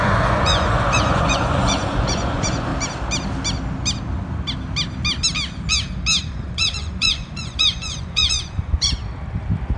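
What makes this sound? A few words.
lapwing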